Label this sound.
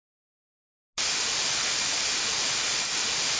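static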